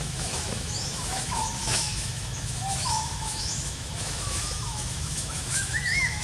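Several forest birds calling: short, high, downward-sweeping chirps and lower whistled notes, with a run of repeated arching notes near the end, over a steady low background hum. A brief knock at the very end.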